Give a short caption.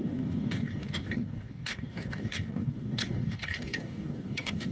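Wind buffeting the microphone in a low rumble.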